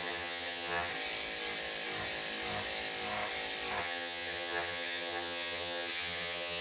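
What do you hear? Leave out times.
Electric dog grooming clippers running with a steady buzzing hum as they shave off a heavily matted coat.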